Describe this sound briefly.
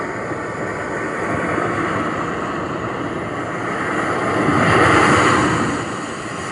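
Small ocean waves washing onto the shore, swelling and falling back in a slow, uneven rhythm, about five swells in half a minute.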